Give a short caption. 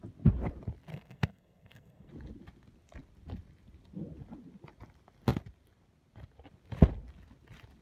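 Hands handling a DVD package off-camera: irregular clicks, knocks and crinkling.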